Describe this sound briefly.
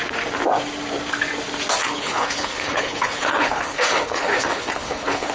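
Newborn rough collie puppies suckling at their mother: a run of irregular, quick wet smacks and clicks, mixed with a few brief faint squeaks.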